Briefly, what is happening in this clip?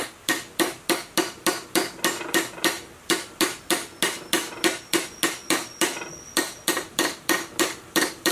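Claw hammer striking a steel sword blade laid on the anvil of a bench vise.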